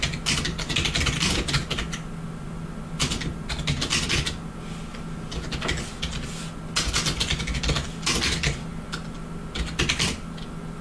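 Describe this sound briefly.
Typing on a computer keyboard: bursts of quick key clicks with short pauses between them, over a faint steady hum.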